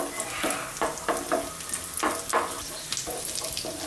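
Cashews and raisins frying in ghee in a nonstick pan, sizzling under repeated strokes of a wooden spatula stirring them against the pan, about two or three strokes a second.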